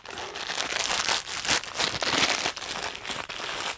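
Black plastic bag crinkling and rustling in the hands as a Funko Pop vinyl figure is unwrapped from it: a dense run of small crackles.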